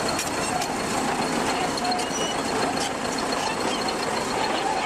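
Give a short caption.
Crawler bulldozer working close by: its diesel engine running under load while the steel tracks clank and squeal as it pushes a blade-load of soil and stones.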